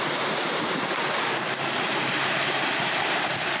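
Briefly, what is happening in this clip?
Sea water lapping and washing with wind buffeting the microphone, a steady rushing noise.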